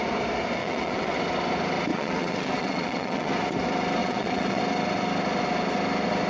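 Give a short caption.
Huron PU661 CNC milling machine running, a steady mechanical hum with a faint whine.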